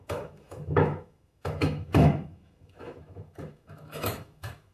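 Metal knocks and clatters as a car starter motor is handled in a bench vise at the start of its disassembly: about a dozen short, irregular strikes, the loudest a little past two seconds in.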